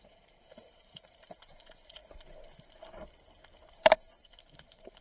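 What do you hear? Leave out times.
Underwater sound picked up by a diver's camera.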